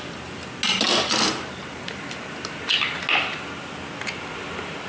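An egg being cracked with a kitchen knife over a plastic bowl: a sharp tap, a quick run of three cracks about a second in, then two more clicks around three seconds in as the shell is broken open.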